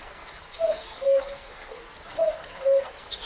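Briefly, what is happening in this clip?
Riverside birdsong over trickling water.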